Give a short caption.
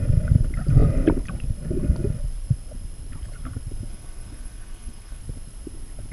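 Low underwater rumble of water moving over a camera housing.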